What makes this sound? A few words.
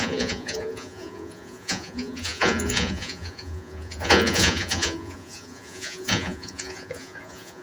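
dog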